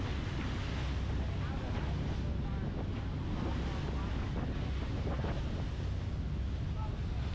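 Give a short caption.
Wind buffeting the microphone over the steady rush of water and spray from a fast-moving small boat cutting through choppy sea.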